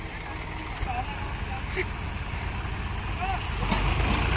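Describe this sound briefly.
HMT 3522 tractor's diesel engine working hard under heavy load as it pulls a fully loaded trolley.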